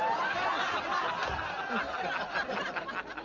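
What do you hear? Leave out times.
Sitcom studio audience laughing.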